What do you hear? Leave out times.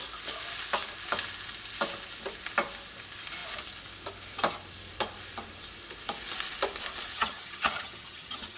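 Chopped red onions and green chillies sizzling in hot oil in a stainless steel pan, with a spatula scraping and stirring them through the hiss.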